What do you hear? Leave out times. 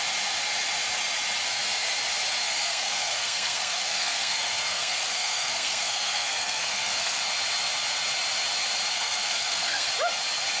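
A steady, loud rushing noise with a thin high whine in it, like a motor-driven blower.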